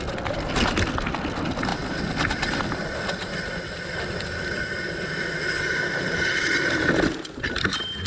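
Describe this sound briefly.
Fatbike riding over a dirt forest trail: the fat tyres rolling over the ground and the bike rattling and knocking over bumps and roots, with a few harder jolts.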